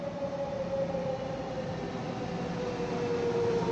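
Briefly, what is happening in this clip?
Taiwan Railway EMU500-series electric commuter train pulling into a station platform.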